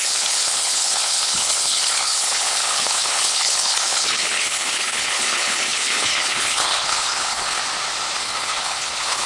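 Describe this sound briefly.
Food hitting a hot stainless-steel pan and sizzling loudly as it fries, starting abruptly. A wooden spoon stirs it through.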